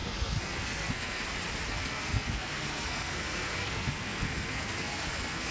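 Water from a grid of ground-level fountain jets spraying and splashing onto paving: a steady, rain-like hiss, with occasional low bumps.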